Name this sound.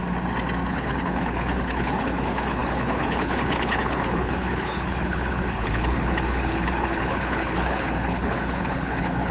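bulldozer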